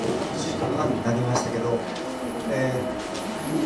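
A man's voice over a handheld microphone and the room's PA, over a steady noisy background hum of the hall.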